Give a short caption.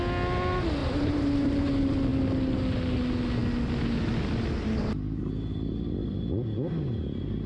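Suzuki GSX-S750's inline-four engine accelerating hard.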